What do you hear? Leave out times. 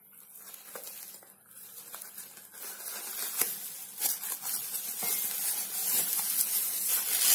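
Plastic carrier bags and newspaper crinkling and rustling as mugs are unwrapped by hand.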